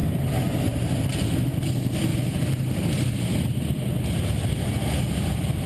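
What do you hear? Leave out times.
A steady, loud, low mechanical drone with no shots.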